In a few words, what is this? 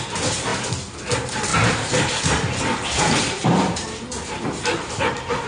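dog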